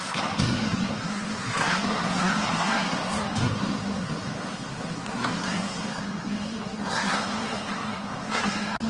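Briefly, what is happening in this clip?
Ice hockey play heard from a goalie's helmet camera: a continuous scraping rush of skates on ice, broken by scattered sharp clacks and knocks of sticks and puck.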